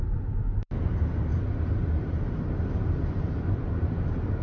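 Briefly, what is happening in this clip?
Road and engine noise heard inside a moving car's cabin.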